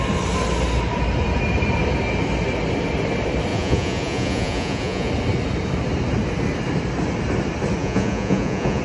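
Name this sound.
train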